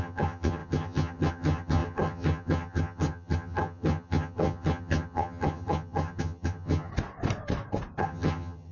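Cassava being pounded in a mortar, a quick steady run of knocks at about four a second that stops shortly before the end.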